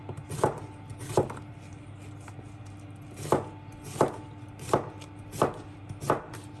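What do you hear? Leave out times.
Chef's knife slicing a cucumber on a wooden cutting board.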